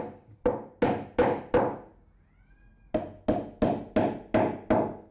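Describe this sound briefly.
Hammer blows driving glued ash chair legs home into the seat's holes.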